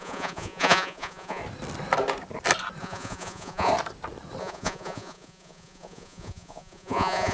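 Links of a 415-pitch motorcycle roller chain clicking and rattling as it is handled and threaded onto the sprockets by hand, in irregular light metallic clinks that thin out about two-thirds of the way through.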